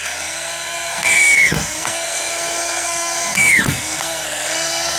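Cordless drywall screw gun running steadily and driving two screws through drywall shim strips. Each screw loads the motor for about half a second, and its whine bends down in pitch before a sharp click.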